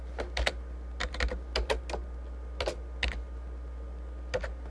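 Computer keyboard being typed on: separate key clicks in short irregular runs of two to four strokes with brief pauses between, over a faint steady low hum.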